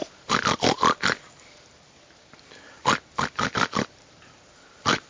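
Wild hogs grunting: three quick runs of short grunts, four to six in each run, a second or two apart.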